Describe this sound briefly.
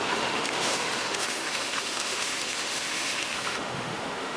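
Water splashing and trickling in a clay bowl as hands stir and rub in it, washing hairy caterpillars.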